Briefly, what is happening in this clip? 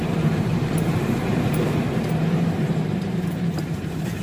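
Diesel truck engine running steadily at low revs.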